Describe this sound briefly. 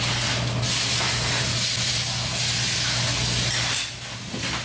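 Beef, sausages and fish-cake skewers sizzling on a foil-lined grill plate, with a steady low hum and occasional clicks of metal tongs.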